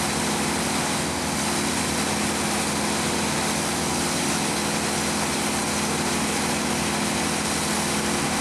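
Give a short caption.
An engine running steadily at a constant speed: an even drone with a strong hum and hiss above it, unchanging throughout.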